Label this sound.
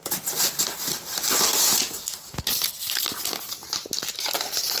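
plastic packaging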